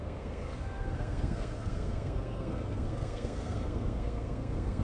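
Bajaj Pulsar 220 motorcycle riding through city traffic: a steady engine rumble with wind buffeting the microphone.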